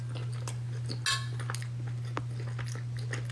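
Chewing with small mouth clicks, and about a second and a half in a single sharp clink of a metal spoon against a glass baking dish, the loudest sound. A steady low hum runs underneath.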